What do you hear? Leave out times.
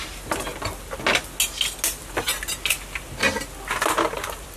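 Eggshells being tapped and cracked open by hand: a string of irregular sharp clicks and taps, with a few louder clinks.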